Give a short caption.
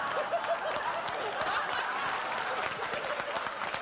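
Studio audience laughing, calling out and applauding, many voices and hand claps overlapping in a steady din.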